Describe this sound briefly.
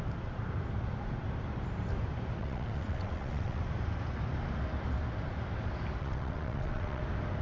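Steady low rumble of road traffic, even and unbroken, with no single sound standing out.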